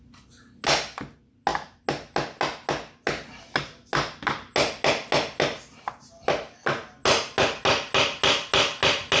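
A hand repeatedly tapping on a Kawasaki ZX10R's clutch cover, dozens of sharp taps at several a second starting about half a second in. The tapping is meant to break the cover loose from its stuck paper gasket without prying it.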